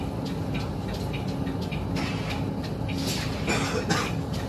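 Inside a moving tram: a steady low running hum with an even ticking about three times a second, and a few short louder hisses near the end.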